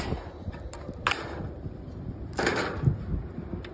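Thin sheet metal of a roofing ridge cap being worked with a hand tool: a few sharp clicks and crinkling rattles of the sheet, the longest about two and a half seconds in, then a dull knock.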